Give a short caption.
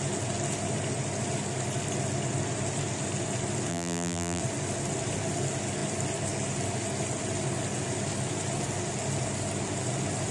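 Chicken pieces sizzling steadily in a frying pan, with a steady low hum underneath.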